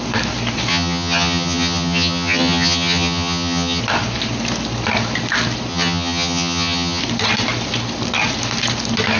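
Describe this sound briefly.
Dough balls deep-frying in hot oil with a steady sizzle, while a spoon stirs them, clinking and scraping against the pan at irregular moments.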